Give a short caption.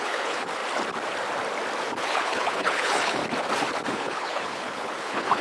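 Steady rush of moving water, with faint scattered splashes and ticks.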